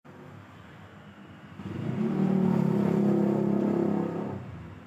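Exhaust of a BMW E36's M52 straight-six through a newly fitted muffler with twin tips: the engine idles, then is revved up about two seconds in and held for a couple of seconds before dropping back toward idle.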